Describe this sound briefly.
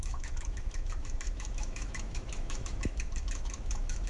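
A utensil whisking pancake batter in a ceramic bowl: rapid, even clicks against the bowl over a steady low rumble.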